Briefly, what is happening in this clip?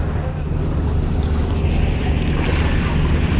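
Boat engine running with a steady low drone.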